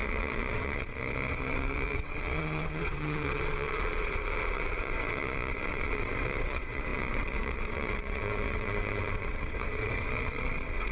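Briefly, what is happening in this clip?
2006 Suzuki GSX-R600's inline-four engine through a Two Brothers exhaust, its pitch repeatedly rising and falling as the rider rolls on and off the throttle through a run of curves.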